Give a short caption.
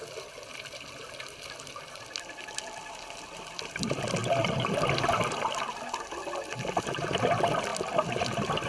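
Scuba diver breathing through a regulator underwater.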